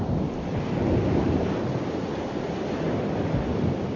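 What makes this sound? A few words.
rushing noise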